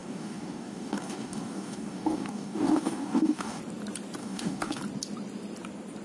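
Irregular small splashes and sharp clicks of stones knocking in shallow water, as hands or feet move among wet rocks. The busiest and loudest stretch is in the middle.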